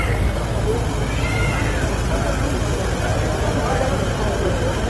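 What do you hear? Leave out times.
Outdoor crowd chatter over a steady low rumble.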